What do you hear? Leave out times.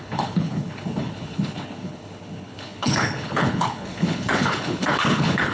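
Celluloid-type table tennis ball clicking off bats and the table in a doubles rally.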